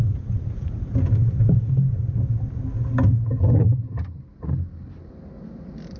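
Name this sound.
boat deck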